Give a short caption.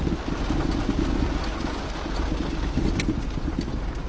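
Vehicle running with a steady low hum and rumble.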